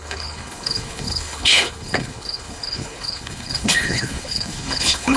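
Cricket chirping steadily, about two to three short high chirps a second. A few sharp knocks or clatters cut in, the loudest about two seconds in and two more near the end.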